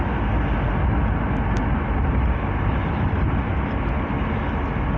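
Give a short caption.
A car driving, its engine and tyre noise a steady drone.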